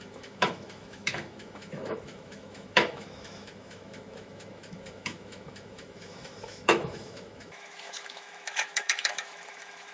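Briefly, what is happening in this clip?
Light clicks and scrapes of a metal cooking utensil against a metal oven tray as gammon slices are turned over.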